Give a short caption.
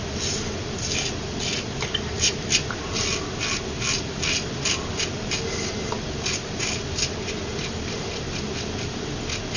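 Safety razor blade cutting stubble through shaving lather: quiet, crackly scraping strokes in quick runs, one short stroke after another.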